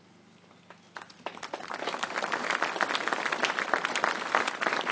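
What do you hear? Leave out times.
Crowd applauding.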